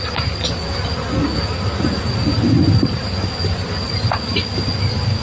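Low, steady buzzing hum of a cluster of dwarf honeybees (Apis florea), with a brief rustle at the start and a few sharp clicks.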